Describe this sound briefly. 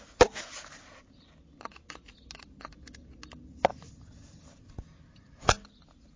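Scattered clicks, taps and scrapes of a screwdriver and small metal carburetor parts being handled.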